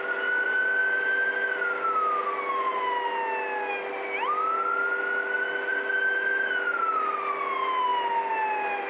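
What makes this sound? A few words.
siren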